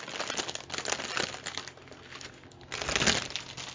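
Clear plastic bags crinkling as small zip-lock bags of diamond painting drills are shaken out of an outer plastic bag and spread across a table. The rustling is busiest for the first two seconds, pauses, and comes back in a short burst just after three seconds.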